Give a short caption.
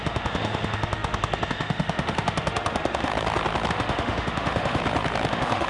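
Bell 212 helicopter, its twin Pratt & Whitney PT6T turboshaft engines running at flight speed: a steady high turbine whine over the rapid, even chop of the two-blade main rotor.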